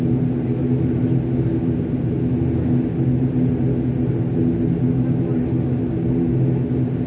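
Passenger plane's engines and rolling rumble heard from inside the cabin as it moves along the runway: a steady hum over a low rumble.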